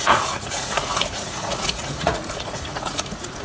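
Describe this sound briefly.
A spoon stirring yogurt into a pan of cooked chickpeas, scraping and knocking against the pan.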